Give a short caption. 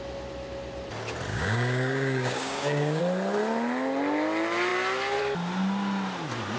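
Sports car engines accelerating hard through the gears in several separate runs, each rising in pitch and dropping at the upshifts. A steady idle comes first.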